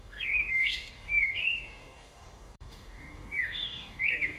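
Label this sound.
bird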